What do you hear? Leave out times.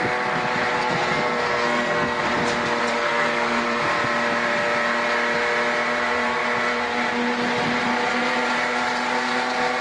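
A Holden HQ race car's straight-six engine running hard at steady, near-constant revs, heard from inside the cabin.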